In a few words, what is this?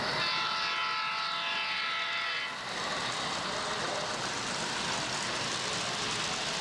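model train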